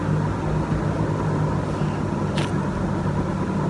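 Steady low background hum, with a single faint click about two and a half seconds in.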